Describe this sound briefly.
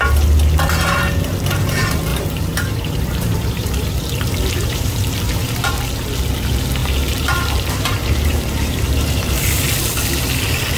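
Batter-coated mussels (hoi tod) frying and sizzling in oil on a hot pan, with sharp clinks and scrapes of a metal spatula against the pan.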